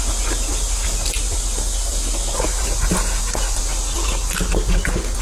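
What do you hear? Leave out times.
Close-up mouth sounds of a person chewing grilled sausage: wet chewing and lip smacks with a few sharp clicks, over a steady hiss and a low hum.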